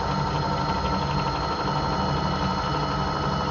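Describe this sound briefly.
Variable-speed lathe running at about 650 RPM.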